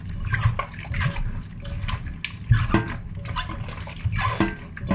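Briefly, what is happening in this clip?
Hands squeezing and rubbing soaked mushrooms in a stainless steel bowl of water, with repeated wet splashes and squelches.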